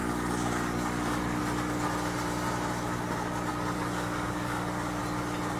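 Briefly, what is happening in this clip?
Aquarium air pump for the bubbler humming steadily with several low tones.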